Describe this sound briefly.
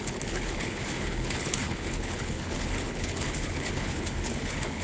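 Heavy rain falling on a puddled, muddy yard: a steady hiss of rain full of fine crackling patter.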